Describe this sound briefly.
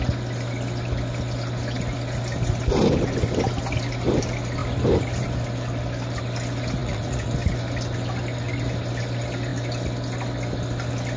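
Aquarium filter running: steady trickling water with a low hum underneath.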